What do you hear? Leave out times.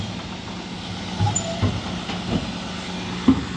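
Refuse lorry's diesel engine running steadily while the rear bin lifter tips wheelie bins of mixed recycling into the hopper: repeated rushes of recyclables clattering in, with a few sharp bangs of bins knocking against the lift.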